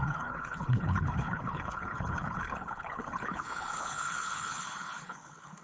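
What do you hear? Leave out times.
Scuba diver breathing through a regulator underwater.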